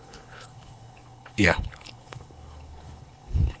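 A pause in close-miked conversation: a steady low room hum with a few faint clicks, one short 'yeah' about halfway through, and a soft low thump near the end just before talking starts again.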